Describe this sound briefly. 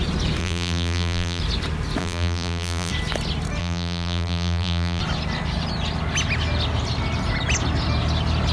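Small birds chirping in short, scattered calls over a steady low hum, with a cat chewing squid.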